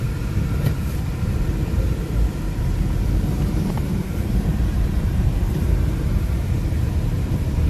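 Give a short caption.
Steady low rumble of a car's engine and tyres, heard from inside the cabin while it drives slowly.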